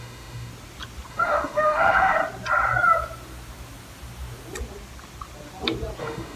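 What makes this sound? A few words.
rooster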